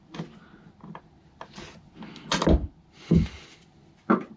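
Scattered clicks, knocks and short scrapes of gloved hands and a red-handled tool working a very tight tyre onto a Xiaomi Mi 1S scooter's 8.5-inch rim, with one louder thump about two and a half seconds in.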